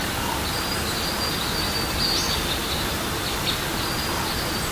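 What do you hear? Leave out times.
Steady rush of a forest stream, with songbirds chirping and whistling on and off.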